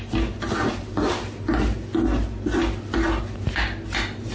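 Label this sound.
stirring spoon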